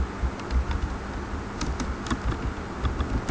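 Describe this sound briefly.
Computer keyboard being typed on, irregular key clicks at an uneven pace, over a steady low hum.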